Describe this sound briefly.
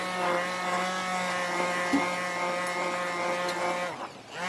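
Electric stick blender whirring in a stainless steel mug of milky coffee, whipping it into froth.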